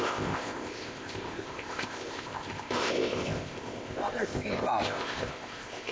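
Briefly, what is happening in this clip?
Small waves washing and splashing against rocks at the shoreline, with wind buffeting the microphone.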